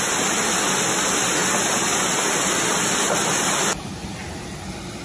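Steady rush of falling water from a canyon waterfall; about three and a half seconds in it cuts suddenly to a quieter water rush.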